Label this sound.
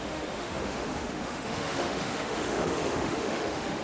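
noise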